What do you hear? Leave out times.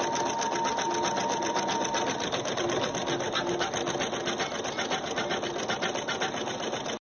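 Husqvarna Viking Designer Diamond embroidery machine stitching at speed.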